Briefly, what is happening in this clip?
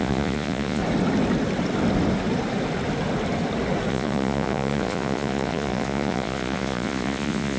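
Ocean surf washing steadily on the beach, with water running and gurgling, broken by a few brief sharp clicks.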